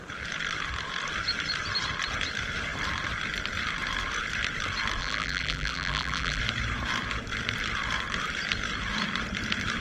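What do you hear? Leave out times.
Okuma PowerLiner Pro 8000 spinning reel being wound in steadily.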